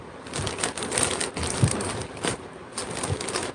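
Plastic jewellery pouches crinkling and rustling as they are handled, in short irregular crackles.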